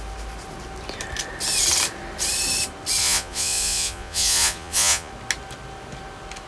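Screws being driven one by one into the metal frame profiles of an LCD TV: several short bursts of whirring, scraping noise, each under half a second, from about one to five seconds in.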